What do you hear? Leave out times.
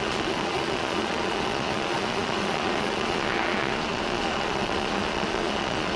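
Loud, steady cabin noise inside a Yamako Bus route bus: engine and body noise filling the cabin.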